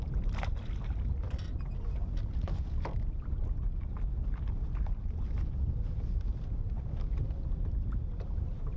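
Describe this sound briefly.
Wind buffeting the microphone: a loud, steady low rumble.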